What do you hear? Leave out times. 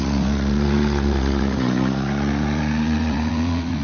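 Fiat 126's small air-cooled two-cylinder 650cc engine running and revving.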